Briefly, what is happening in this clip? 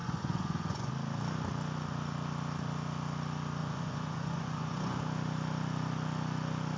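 GX200-type single-cylinder four-stroke petrol engine running at a low speed with a pulsing beat.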